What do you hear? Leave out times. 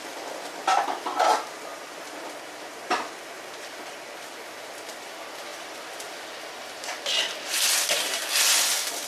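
Thick curry sauce sizzling and bubbling in a black wok over a gas flame, a steady hiss with scattered pops and clicks.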